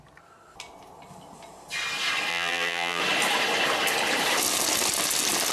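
An egg frying in hot oil in a large wok: a loud sizzle starts suddenly about two seconds in, as the egg goes into the oil, and grows louder near the end. Before it there are a couple of light knocks.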